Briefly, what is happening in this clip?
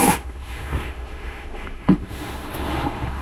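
Cardboard box being opened by hand.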